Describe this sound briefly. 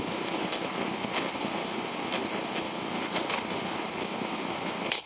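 A single shot from a moderated .25 Brocock Concept XR PCP air rifle.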